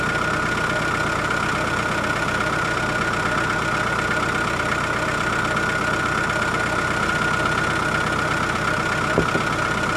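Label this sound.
hum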